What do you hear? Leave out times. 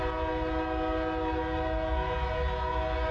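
Air horn on a Union Pacific GE C44-9W locomotive sounding long blasts for a grade crossing.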